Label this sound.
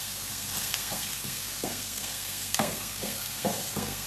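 stir-frying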